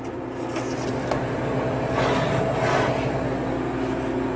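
A tray sliding onto the metal shelves of a Harvest Right freeze dryer: a click about a second in, then a scraping rustle around the middle, over a steady low hum.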